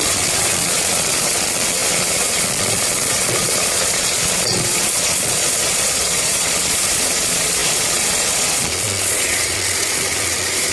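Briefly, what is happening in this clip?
Oily marinade simmering in a stainless steel pot, bubbling steadily.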